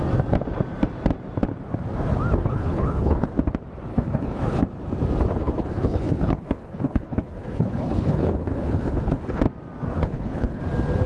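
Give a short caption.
Large aerial fireworks display.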